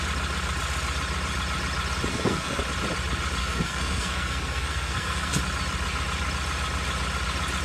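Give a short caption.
Truck crane's engine idling steadily, with a few short knocks and clanks as work goes on around the load.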